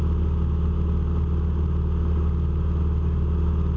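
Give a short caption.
Cessna 172's engine and propeller droning steadily in flight, heard as a low, even hum with steady tones, as picked up through the cockpit headset intercom.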